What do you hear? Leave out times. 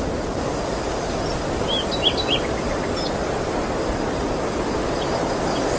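Open-field ambience: a steady rush of outdoor noise with small birds chirping at intervals, several calls being quick trills of five or six notes, and a faint steady high tone behind.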